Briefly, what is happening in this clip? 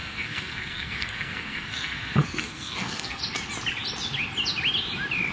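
Songbirds chirping and trilling over a steady outdoor hiss.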